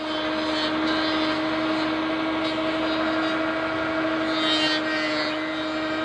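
A steady machine hum holding one constant pitch throughout, over a rougher noisy background.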